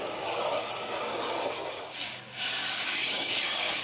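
Water jet from a Proffix 12 V DC pressure washer spraying onto a car's lower body panel and wet concrete, a steady hiss that dips briefly about two and a half seconds in.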